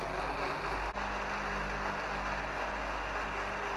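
Countertop blender running steadily at full speed, its motor churning cucumbers, water and ice cubes into a frothy green drink.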